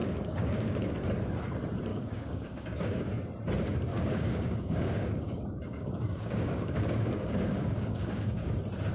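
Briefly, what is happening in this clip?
KTM-28 (71-628) tram heard from inside the car while it runs along the line: a loud, steady rumble of wheels on rails, with a faint steady high whine above it.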